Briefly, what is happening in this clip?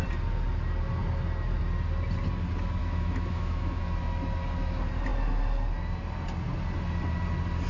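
Caterpillar D6 crawler dozer heard from inside its cab: the diesel engine runs steadily with a deep hum and a steady high whine as the dozer is driven and turned.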